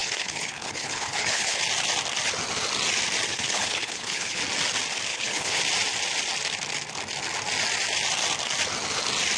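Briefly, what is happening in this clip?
Dry sand trickling from a pipe into a plastic toy truck's bed, a steady crackling hiss that swells and eases but never stops.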